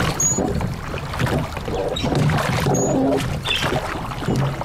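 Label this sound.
rowboat oar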